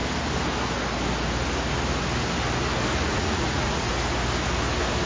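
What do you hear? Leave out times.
Steady, even hiss of background noise.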